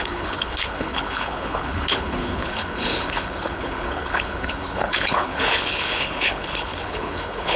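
A person biting and chewing fried chicken, with sharp clicks at irregular moments and a denser cluster of them past the middle.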